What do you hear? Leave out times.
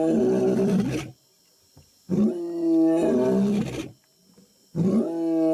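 Male African lion roaring.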